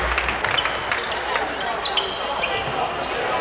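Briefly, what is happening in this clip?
Gym game sound at a high school basketball game: spectators and players calling out in overlapping voices, with the ball bouncing on the hardwood court.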